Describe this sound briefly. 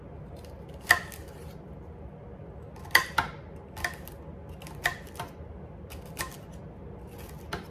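Chef's knife dicing broccoli and cauliflower florets.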